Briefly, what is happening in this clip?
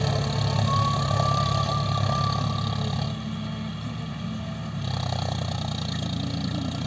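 John Deere four-wheel-drive tractor's diesel engine running steadily under load while it pulls and drives a paddy straw baler through the field.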